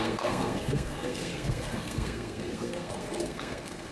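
The last scattered claps of applause die away, followed by a few soft footsteps and knocks on the stage over a low audience murmur.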